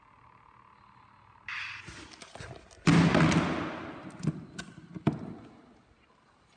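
Handling noise on a phone's microphone: a rustle, then one loud knock about three seconds in that fades over about a second, followed by a few short clicks.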